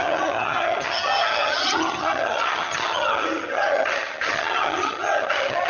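A basketball being dribbled on a hardwood gym floor, short bounces heard among the chatter of players and spectators in the gym.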